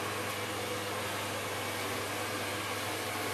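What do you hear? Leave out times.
A steady low hum.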